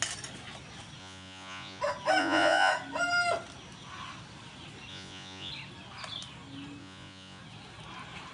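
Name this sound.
rooster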